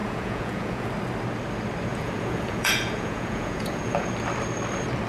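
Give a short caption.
Metal fork clinking against a ceramic plate.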